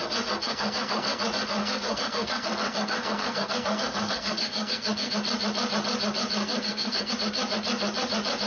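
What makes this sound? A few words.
handsaw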